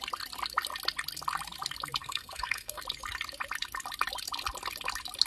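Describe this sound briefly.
Nature recording of running water: a steady trickling with many small drips and splashes.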